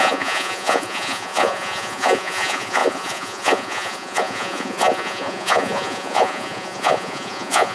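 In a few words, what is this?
fishing lure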